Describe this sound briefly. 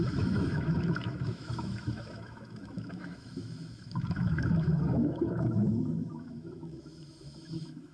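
Scuba divers' regulator breathing recorded underwater.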